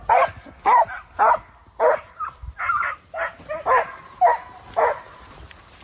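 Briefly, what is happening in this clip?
Segugio Italiano hounds barking.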